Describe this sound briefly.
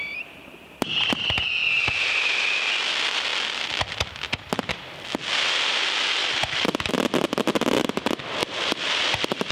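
Aerial fireworks display.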